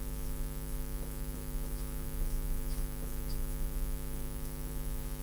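Steady electrical mains hum, a low buzz with many evenly spaced overtones, with a few faint ticks from a marker drawing on a glass lightboard.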